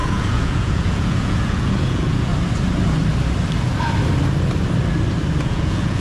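Steady street traffic noise: a continuous low rumble of passing vehicles.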